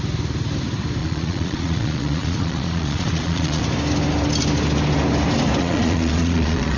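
Motorcycle engines running on the road, one passing and growing louder from about halfway through.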